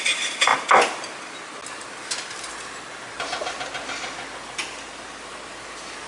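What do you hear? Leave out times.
Cookware and utensils being handled: scattered clinks, knocks and scrapes.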